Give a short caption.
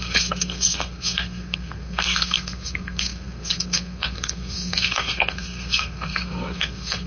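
A sheet of paper being folded and creased by hand, with irregular crinkles, rustles and small crackles as the layers are rolled over and pressed flat.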